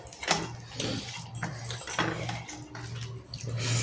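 Fingers mixing rice and fish on a metal plate: soft scattered clicks and scrapes of hand and food against the plate, over a low steady hum.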